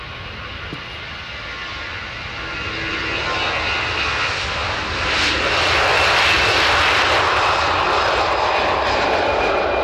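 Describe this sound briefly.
Airbus A321 jet airliner on its takeoff roll.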